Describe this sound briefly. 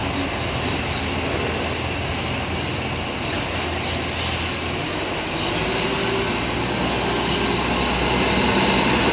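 Diesel engine of an Iveco ACCO side-loader garbage truck running as the truck approaches, growing steadily louder, with a few brief sharp sounds on top.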